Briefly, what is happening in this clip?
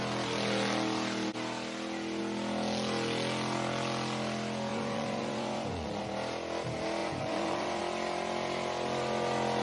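Pickup truck's engine held at high revs through a long burnout, its rear tyres spinning on the pavement.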